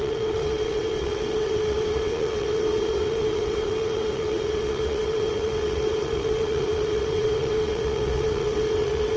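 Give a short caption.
Steady electrical hum from the home solar power gear, one unchanging mid-pitched tone, while the MPPT charge controller charges the 24 V battery bank at about 51 amps.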